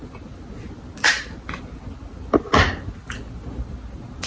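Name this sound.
crab shell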